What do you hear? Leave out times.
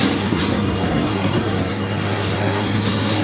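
Isuzu diesel fuel tanker truck driving past, a steady low engine drone under loud tyre and road noise.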